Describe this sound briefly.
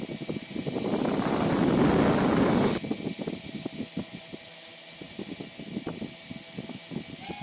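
Small quadcopter's electric motors and propellers whining steadily as it hovers close overhead, with crackling buffeting.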